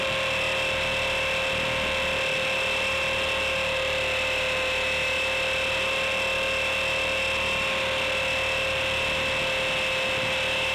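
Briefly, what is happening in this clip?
Blade 400 RC helicopter's electric motor and rotor running in flight, picked up by its own onboard camera: a loud, steady high whine held at one pitch over a hissing rush.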